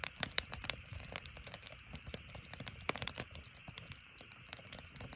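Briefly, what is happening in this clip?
Firewood burning in a metal fire stand, crackling steadily with irregular sharp snaps and a few louder pops over the low rush of the flames.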